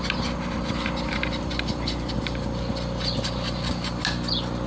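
Light clicking and tapping from handwork on a helmet, with one sharper click about four seconds in. A few short, high bird chirps come in the second half.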